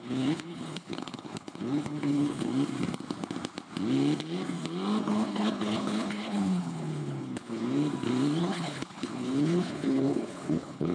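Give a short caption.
Rally car engine revving high and dropping again and again through quick gear changes on a gravel stage.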